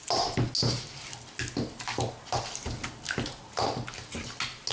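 A hand squelching lamb shanks through a thick yogurt and spice marinade in a stainless steel bowl: irregular wet squishes and slaps, about two to three a second, the loudest two within the first second.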